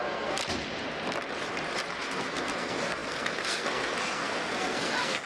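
Ice hockey play: skate blades scraping the ice and sticks clacking on the ice and puck, a continuous loud scraping with a few sharper knocks, the clearest about two-thirds of a second and nearly three and a half seconds in.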